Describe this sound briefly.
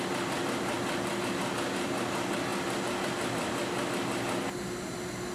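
Web printing press line with its Tamarack splicer running: a loud, steady machine noise with a low hum.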